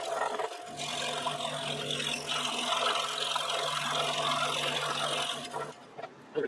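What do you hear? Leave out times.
Scroll saw fitted with a #12 blade cutting an interior cut in a 1.5-inch-thick old pine blank: a steady motor hum under the rasp of the reciprocating blade in the wood.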